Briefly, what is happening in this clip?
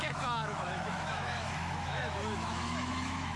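Turbocharged BMW 328's engine running steadily at idle, with repeated short tyre squeals from a car drifting through the whole stretch.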